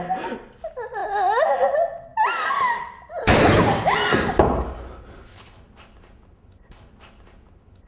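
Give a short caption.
Raised voices shouting and screaming in a tense struggle.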